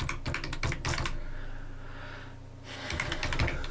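Typing on a computer keyboard: a quick run of keystrokes, a pause of about a second and a half, then a second short run of keystrokes near the end.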